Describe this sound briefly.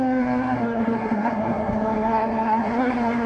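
Rally car engine heard from inside the cockpit, running hard under load, its pitch falling and rising again several times as the car slows for bends and accelerates out of them.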